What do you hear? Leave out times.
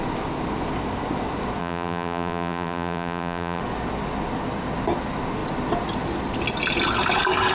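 Sassafras tea poured from a glass bowl through a stainless steel funnel into a glass mason jar: a stream of liquid filling the jar, its pitch creeping up as the jar fills. Two pours.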